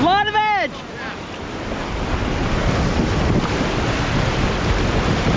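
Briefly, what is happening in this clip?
Whitewater rapids rushing and splashing around a kayak, close to the microphone.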